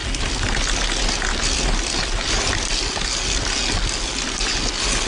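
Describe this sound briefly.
Riding a bicycle over rough ground.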